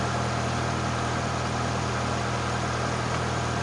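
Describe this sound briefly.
Cessna 172SP's four-cylinder Lycoming engine running steadily at low power.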